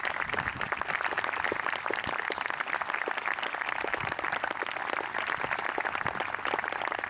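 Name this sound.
applause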